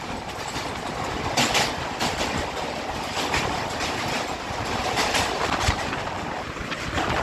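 Train running at speed on rails: a steady rumble with several irregular sharp clacks of wheels over rail joints.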